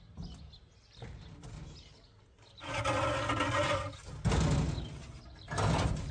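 Heavy precast concrete rings scraping and grinding as they are dragged and tipped across a steel truck bed. There are several rough drags of about a second each, starting about two and a half seconds in, with a sharp knock between them.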